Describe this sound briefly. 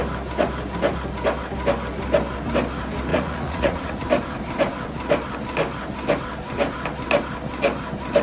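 Epson EcoTank ET-2860 inkjet printer printing a page.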